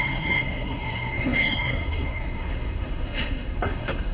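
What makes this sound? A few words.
background noise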